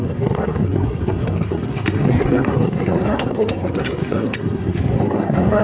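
Honda Scoopy scooter being ridden at low speed, its small engine running under a steady rumble of wind buffeting the microphone.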